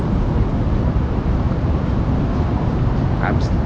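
Downtown city street traffic: a steady, loud low rumble with no distinct events.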